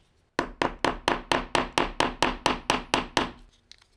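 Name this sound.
tapping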